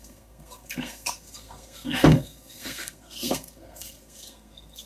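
Close-miked eating by hand: mouth sounds of chewing and smacking over rice and eggs, in short bursts about a half, one and a half and three seconds in, the one about one and a half seconds in much the loudest.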